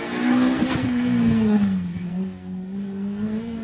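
Rally car engine driven hard past the spectator, its note rising and then dropping about two seconds in before holding steady.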